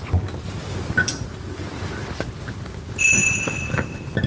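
Light clicks and knocks, then about three seconds in a single sharp metallic clink that rings on a few high tones for about a second as it fades.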